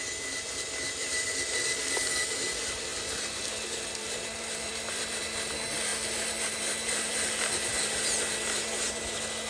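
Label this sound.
RC truck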